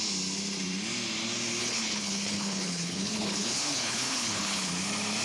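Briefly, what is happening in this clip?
Super Stock pulling tractor's turbocharged diesel engine running hard under full load, its pitch wavering up and down through the pull.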